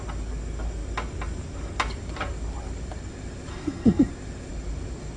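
Eating sounds: light clicks of chopsticks against a small bowl over a steady low hum, with a brief low voice-like sound a little after three and a half seconds in.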